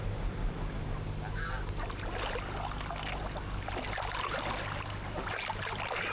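Ducks quacking: a few scattered calls at first, growing busier and louder from about four seconds in.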